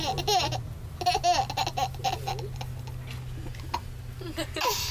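Baby laughing and babbling while being tickled, in bursts through the first couple of seconds and again louder near the end. A steady low hum runs underneath.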